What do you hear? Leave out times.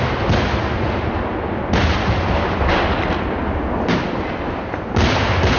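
Daytime aerial fireworks: a fast, irregular string of loud bangs from shells bursting overhead, over a continuous low rumble.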